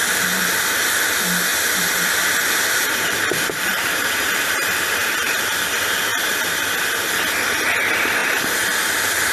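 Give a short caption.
Handheld MAP gas torch burning with a steady hiss while its flame heats a 304 stainless steel rod for bending.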